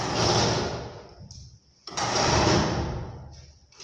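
Demolition noise from a timber ceiling structure being pulled down. There are two loud, rough crashing and scraping sounds about two seconds apart, each dying away over a second or so.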